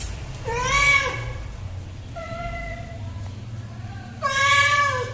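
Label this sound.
cat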